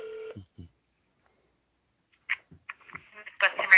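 Telephone ringback tone (the ringing heard by the caller), a steady low tone that stops about half a second in. After about two seconds of quiet, a few clicks and a voice over the phone line come in near the end as the call is answered.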